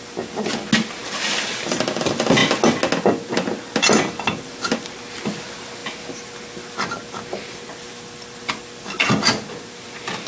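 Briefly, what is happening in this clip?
Irregular light metal clicks, taps and scrapes as the cast-aluminium cylinder head of a Honda 300 ATV engine is lowered over the studs and seated on the cylinder.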